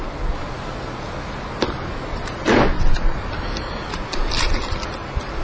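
A knife cutting open a hard-drive retail box: scattered sharp clicks and ticks of blade and packaging, with a short scraping rasp a little under three seconds in and a quick cluster of clicks about four and a half seconds in.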